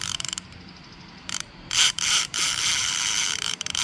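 Baitcasting reel's drag buzzing as a heavy fish pulls line off it: a short burst, a pause of about a second, then spurts that become a steady run. The fish is one the angler takes for a redtail catfish (pirarara), running against a drag set near the line's limit.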